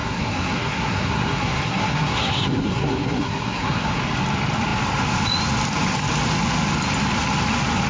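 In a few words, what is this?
engine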